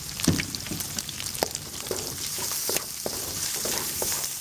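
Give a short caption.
Sliced chicken liver sizzling in hot oil in a wok.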